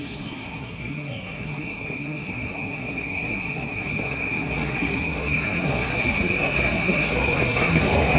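JR East E235 series 1000-subseries electric train pulling out and accelerating. A steady high whine carries through, and a lower tone rises slowly as the train picks up speed. Rolling noise builds and the whole sound grows steadily louder.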